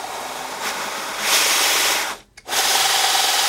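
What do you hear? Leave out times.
DIY 2x72 belt grinder running, its abrasive belt an even hiss over the wheels, driven by a 2 HP motor on a variable frequency drive.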